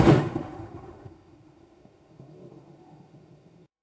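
A single shotgun shot at a flying skeet clay target about a tenth of a second in, its report dying away over about a second. Low steady background noise follows and cuts off near the end.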